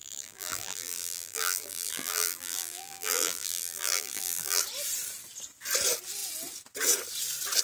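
Cow being milked by hand: squirts of milk hiss into a steel pot already holding milk, in an uneven rhythm of about one squirt a second.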